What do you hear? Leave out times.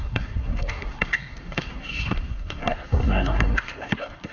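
Basketball dribbled on an outdoor asphalt court, bouncing again and again, with sneaker steps and scuffs of players moving around it.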